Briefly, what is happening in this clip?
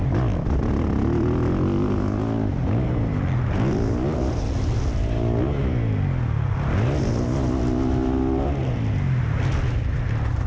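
2020 Yamaha YZ450F's single-cylinder four-stroke engine, heard close up on the bike as it is ridden, revving up and dropping back over and over.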